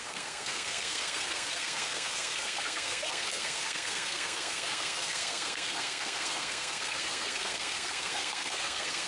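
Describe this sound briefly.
A mountain stream running, a steady rush of flowing water whose loudness jumps up or down abruptly a few times.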